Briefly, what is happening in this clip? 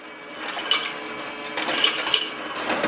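Kitchen dishes and cutlery clinking and rattling in quick, uneven strikes that ring briefly.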